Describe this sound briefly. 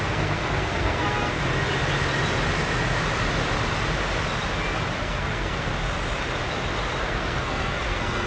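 Road traffic of heavy diesel trucks and cars moving slowly, with the steady rumble of truck engines.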